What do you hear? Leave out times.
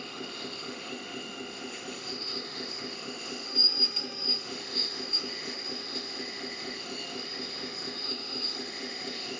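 Kabolite K970 RC hydraulic excavator running: a steady whine from its hydraulic pump with a fast, even pulsing.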